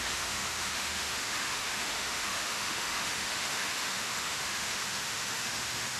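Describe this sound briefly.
Water spilling and splashing down a tiered stone waterfall into a shallow pool.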